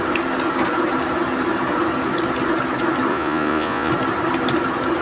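Steady low background hum with a few faint, scattered clicks of a computer keyboard as a word is typed.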